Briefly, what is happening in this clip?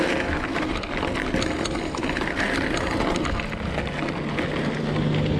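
Bicycle riding heard from a chest-mounted camera: steady rolling noise with many small rattles and clicks.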